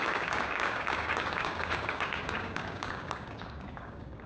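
Audience applauding. The clapping is dense at first, then thins out and fades over the last second or two.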